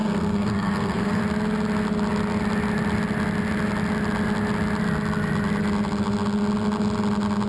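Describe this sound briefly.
Model aircraft's motor and propeller running steadily, a strong buzzing tone that wavers slightly in pitch as the throttle and airspeed change, picked up by the camera on board, with wind noise over it.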